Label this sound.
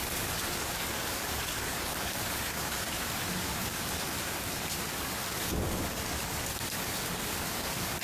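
rain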